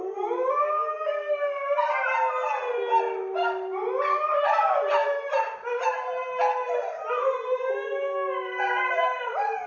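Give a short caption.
A Siberian husky and two English springer spaniels howling together: several long, wavering howls at different pitches overlap one another without a break.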